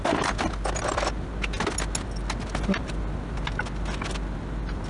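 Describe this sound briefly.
Timber strips handled on wooden trestles: scattered knocks and clatter of wood.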